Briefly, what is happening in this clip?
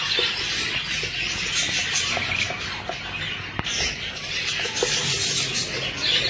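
A flock of budgerigars chirping and chattering continuously, a dense high twittering of many birds at once.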